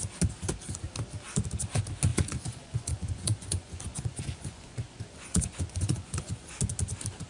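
Typing on a computer keyboard: a run of quick, irregular key clicks as a name is entered, with a short lull about three and a half seconds in.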